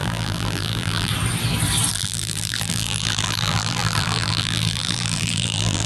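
Forest insects, probably cicadas or crickets, shrilling as a dense high hiss that swells from about two seconds in and eases near the end, over a low steady hum.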